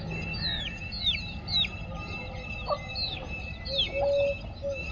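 Chicks peeping, a steady run of high falling cheeps about twice a second, with a hen's few low clucks in between.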